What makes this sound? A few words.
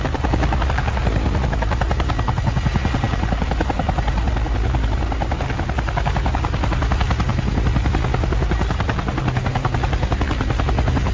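aircraft rotor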